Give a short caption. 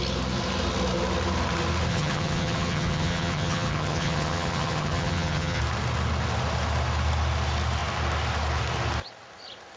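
Steady, loud vehicle engine drone mixed with rushing noise.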